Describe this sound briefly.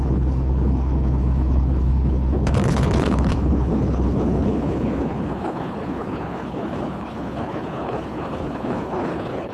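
A boat's engine running steadily under the rush of wind and water while under way.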